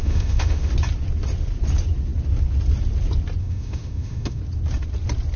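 A vehicle driving slowly over a rough road: a steady low rumble of engine and road noise, with scattered light clicks and rattles.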